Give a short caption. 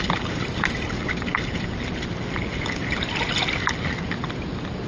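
Shallow seawater lapping and trickling over rocks close to the camera.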